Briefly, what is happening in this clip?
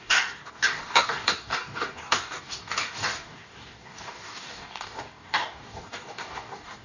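A group of cats eating wet cat food from bowls on a tile floor: irregular smacking and licking sounds, with light knocks of the bowls.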